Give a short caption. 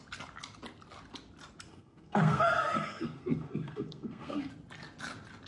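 Crunchy chewing of sweet-and-sour pickled radish cubes, close to the microphone, as a run of many small crisp crunches.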